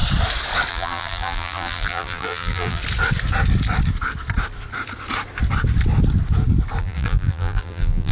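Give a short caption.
Alaskan Malamute panting and whimpering.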